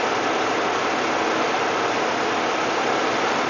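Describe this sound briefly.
Single-engine light aircraft's piston engine and propeller with rushing airflow, heard from inside the cockpit: a steady, unchanging drone with a constant hum. The engine is throttled back for a power-off practice approach.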